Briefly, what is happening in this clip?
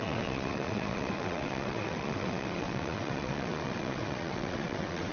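Heard from inside a Washington Metro Silver Line railcar: the steady rumble of the train rolling and slowing as it pulls into a station.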